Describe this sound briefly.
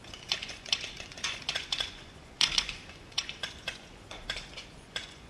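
Paintball markers firing across the field: irregular sharp pops, singly and in quick strings.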